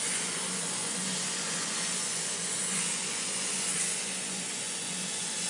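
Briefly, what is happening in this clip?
CNC plasma cutter torch cutting through metal plate: a loud, steady hiss of the arc and its air jet over a faint low hum.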